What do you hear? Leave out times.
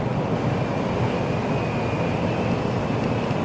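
Steady rushing cabin noise of a Tokaido Shinkansen train running at speed, heard from inside the passenger car.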